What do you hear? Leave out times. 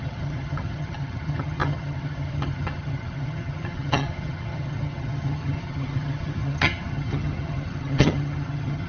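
A slotted turner clicks and scrapes against a frying pan and plate a few times as an okonomiyaki is lifted out and set down.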